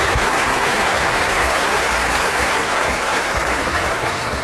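Crowd applause, fading out gradually toward the end.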